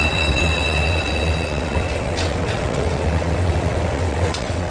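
Gas burners running with a steady low roar under small metal pots. A high thin squeal lasts about the first two seconds, and a few sharp clinks, a stirring spoon against the pot, come in the second half.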